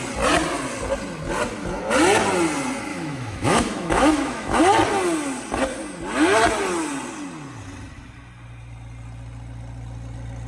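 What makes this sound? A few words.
car exhaust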